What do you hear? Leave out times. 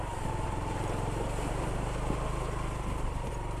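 Motorcycle engine running steadily while riding, with a faint steady high whine over it.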